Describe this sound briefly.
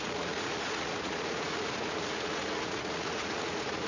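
Il-14T's left engine, a Shvetsov ASh-82T fourteen-cylinder radial, running steadily on the ground.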